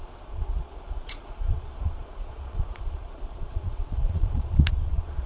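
High, thin calls of goldcrests, short notes given singly and in a little falling cluster about three and a half seconds in. Underneath is a low rumble, with two sharp clicks about one and four and a half seconds in.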